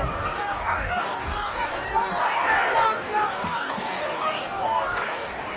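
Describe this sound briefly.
Crowd chatter: many voices talking over one another, none standing out, with scattered small clicks.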